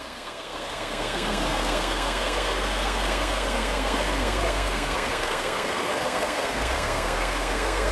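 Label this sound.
floodwater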